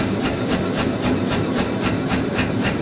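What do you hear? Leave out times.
Say-Mak air power hammer running.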